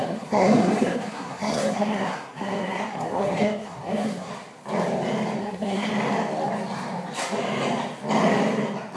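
Labradors growling in repeated bouts, each about a second long, as they pull against each other in a playful tug-of-war over something held between their jaws.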